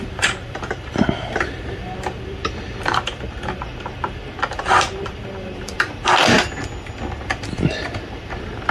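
Light clicks and taps of wires with crimped spade terminals being handled and fitted into a power supply's screw terminal block. There is a louder scrape about six and a half seconds in.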